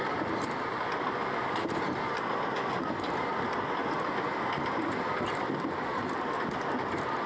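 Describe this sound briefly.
R62A subway train running at speed on elevated track, heard from inside the front car, with steady wheel-and-rail noise and clatter over the rail joints. A steady high whine runs through it.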